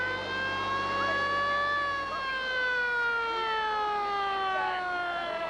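Siren wailing: its pitch slowly rises for about two seconds, then winds steadily down.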